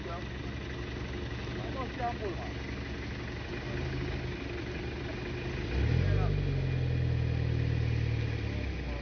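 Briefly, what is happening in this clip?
A vehicle engine idling steadily under indistinct voices of people talking nearby.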